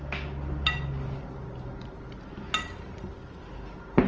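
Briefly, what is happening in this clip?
Glass mixing bowl being handled while sourdough dough is stretched and folded in it: the glass clinks and rings briefly a couple of times.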